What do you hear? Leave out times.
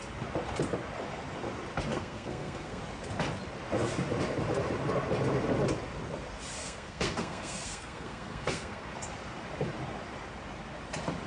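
Train running at low speed over station pointwork: a steady rumble of wheels on rail, broken by irregular clicks and knocks as the wheels cross switches and rail joints.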